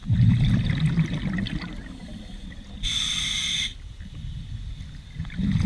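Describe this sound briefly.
Scuba diver breathing underwater through an open-circuit regulator.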